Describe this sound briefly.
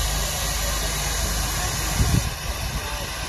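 Steam traction engine hissing steam steadily.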